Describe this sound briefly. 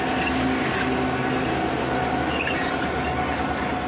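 81 class diesel-electric freight locomotives, EMD two-stroke engines, passing loudly with a steady engine drone over steel wheels on rail.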